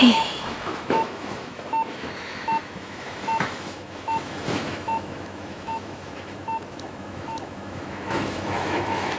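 Intensive-care patient monitor beeping with the heartbeat: a short, steady mid-pitched beep repeating evenly, a little under once a second. A brief louder sound comes right at the start.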